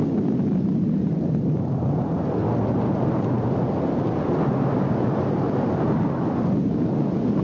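Wind rushing over the camera's microphone during a parachute descent under an open canopy: a steady, deep rush with no break.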